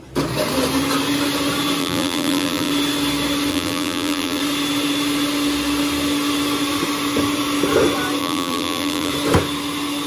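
Electric bar blender switching on about half a second in and running steadily, a constant motor hum.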